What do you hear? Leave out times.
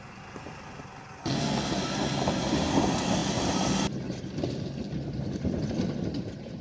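A 4WD ute's engine working at low speed as it crawls over a loose rocky track.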